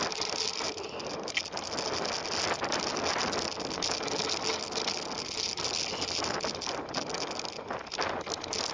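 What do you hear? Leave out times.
Cube LTD Race mountain bike rattling and clattering continuously as it rides fast down a rough dirt trail, with tyre noise on the dirt and many short knocks from the bumps.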